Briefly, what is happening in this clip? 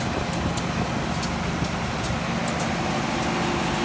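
Passenger train running: a steady rumble and low hum.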